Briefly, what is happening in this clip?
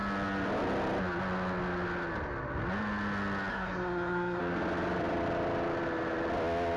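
Yamaha TZR 250 RSP two-stroke V-twin race engine at racing speed, recorded on board with wind rush.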